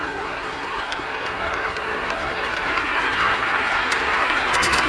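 Garden-scale model train running along its track, heard from a camera riding on one of its wagons: a steady rolling rumble and hiss that grows slightly louder, with a few faint clicks about four and a half seconds in.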